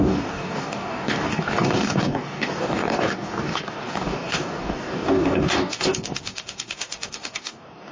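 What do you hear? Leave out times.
Metal pot and lid knocking and clattering as the pot is handled and set down on the gas hob.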